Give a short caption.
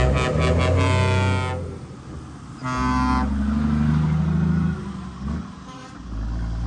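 Heavy trucks, a Scania tractor unit hauling a box trailer among them, pulling away with their diesel engines revving up and down.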